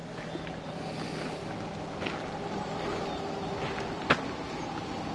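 Steady motor hum with several constant tones over a soft outdoor hiss, broken by one sharp click a little past four seconds in.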